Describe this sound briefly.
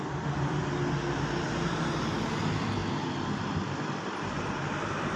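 Road traffic passing close by.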